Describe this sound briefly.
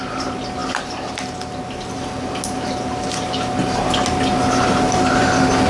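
A memory card's plastic blister pack being handled.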